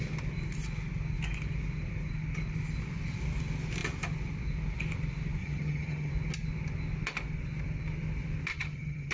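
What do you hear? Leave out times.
Blue protective tape being peeled off an Epson ink-tank printer's plastic body and the parts handled, giving scattered sharp clicks and crackles. Under them runs a steady low hum with background noise.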